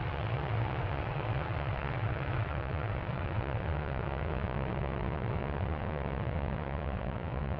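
Jet engines of a Boeing 767-332(ER) airliner running during its landing roll. It is a steady, even roar with a heavy low rumble.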